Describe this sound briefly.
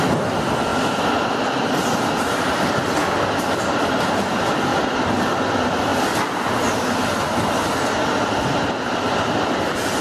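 Automatic motor-oil filling, capping and casing line running: conveyors and machinery make a loud, steady din with continuous fine clatter and a steady whine.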